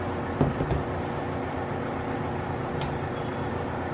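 Handling knocks from a Divoom Ditoo-Plus speaker's plastic case being moved on a tabletop: a few soft knocks a little under a second in, then one light click near three seconds, over a steady background hum.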